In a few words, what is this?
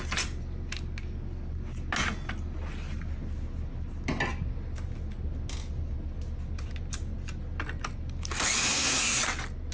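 power driver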